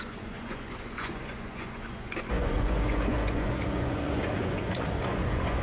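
A person chewing a mouthful of seasoned greens, with many small wet mouth clicks. About two and a half seconds in, a steady low rumble sets in suddenly and becomes the loudest sound.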